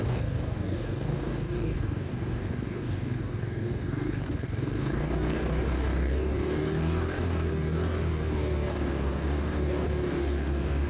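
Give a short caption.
ATV engine running under way, its pitch rising and falling with the throttle.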